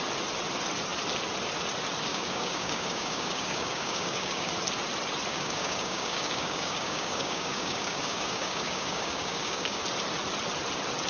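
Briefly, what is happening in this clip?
Rain falling steadily: a dense, even hiss of many drops that holds constant throughout, with no breaks or single loud impacts.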